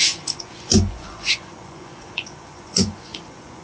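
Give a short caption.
Plastic Lego bricks clicking and snapping together as small parts are pressed on by hand: scattered sharp clicks.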